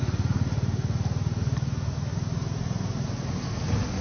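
Steady low rumble of an engine running at idle, with a fast, even pulse.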